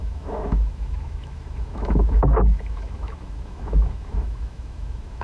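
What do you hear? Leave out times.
Kayak paddle strokes in calm water.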